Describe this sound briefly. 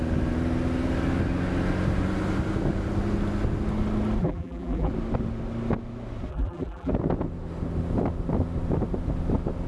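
1972 Alfa Romeo Spider 1600's twin-cam four-cylinder engine pulling on the move, its pitch climbing through the revs and dropping at each gear change.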